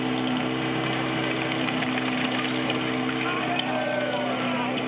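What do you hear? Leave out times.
Portable fire pump engine running steadily at high revs.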